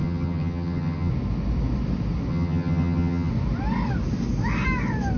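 Airliner cabin noise during descent: the steady, deep rumble of the jet engines and airflow heard from a window seat. A voice sounds faintly over it about three and a half to four and a half seconds in.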